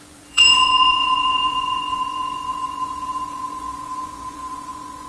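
A small singing bowl struck once with a wooden striker about half a second in, then ringing in a clear steady tone. Its higher overtones die away within a few seconds while the main tone fades slowly and is still sounding at the end.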